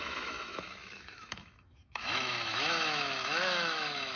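Makita 21 mm electric chisel (demolition hammer) running with no load. It eases off about a second in, there is a click, and it starts again loud about two seconds in. Its pitch then jumps up and sags again and again, about every two-thirds of a second.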